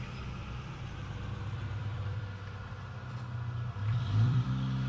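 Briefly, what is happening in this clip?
USPS Grumman LLV mail truck's engine running as it drives up the street and pulls up close.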